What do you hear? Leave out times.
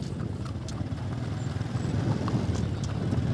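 Hooves of several ridden horses clip-clopping on grass and a dirt path.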